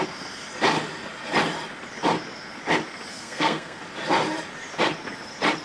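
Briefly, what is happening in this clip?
Narrow-gauge steam locomotive #168, a 4-6-0, working steam.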